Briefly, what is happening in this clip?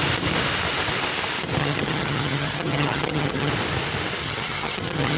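Fireworks display.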